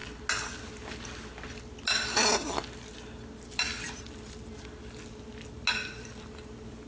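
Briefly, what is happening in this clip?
Metal fork clinking and scraping against a bowl while quinoa and vegetables are stirred.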